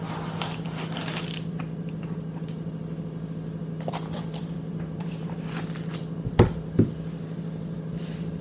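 Crinkling and rustling of an aluminium-foil pot cozy being handled and set down over a titanium mug on a metal tray, with a few light clicks and two sharp knocks in quick succession about six and a half seconds in. A steady low hum runs underneath. This is the mug being sealed in the cozy to finish steam baking.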